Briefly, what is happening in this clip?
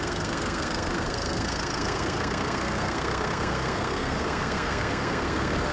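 Loud onboard sound of a SODI RT8 racing kart's four-stroke engine running hard through the laps.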